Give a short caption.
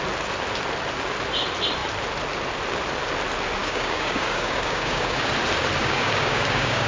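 Heavy rain falling steadily on the stall's tent roof.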